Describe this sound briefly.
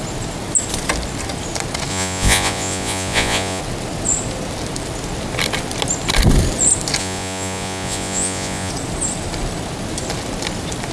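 Downy woodpecker pecking at seed on a window feeder tray: scattered sharp taps and knocks.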